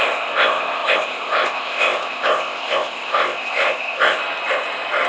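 Model steam locomotive's sound system chuffing steadily as it runs, about two chuffs a second.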